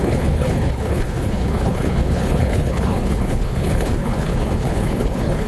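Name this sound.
train horn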